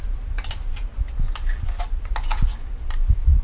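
Irregular clicks and knocks of a steel mixer-grinder jar being tapped and handled as thick chutney is emptied out of it into an aluminium bowl, over a low rumble.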